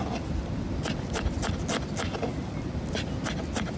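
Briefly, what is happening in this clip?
Kitchen knife chopping fresh green herbs on a wooden cutting board.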